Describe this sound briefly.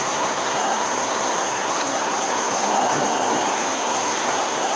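Crickets chirring in one steady, high-pitched drone, faint against a quiet woodland background.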